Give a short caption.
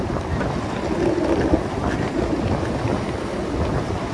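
Wind buffeting a phone's microphone over the steady rumble of skateboard wheels rolling on city pavement at speed.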